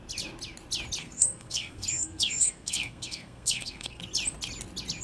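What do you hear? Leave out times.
Canary nestling begging to be fed.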